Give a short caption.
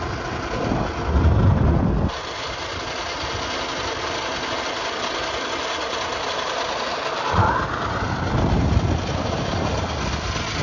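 Zipline trolley running fast along its steel cable, a loud steady mechanical rush, with wind buffeting the microphone in gusts.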